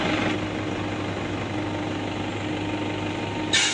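JCB 210LC excavator's diesel engine running steadily with a low drone. A sudden short loud hiss cuts in near the end.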